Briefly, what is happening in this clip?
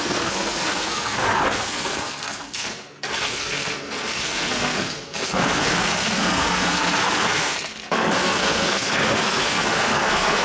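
Washed river-rock pebbles pouring from a plastic bucket and being spread by hand, a continuous dense clattering and rattling of stone on stone. It breaks off abruptly several times.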